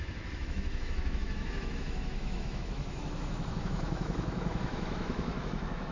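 A motor vehicle engine running close by with a low, pulsing rumble, louder through the middle and fading near the end.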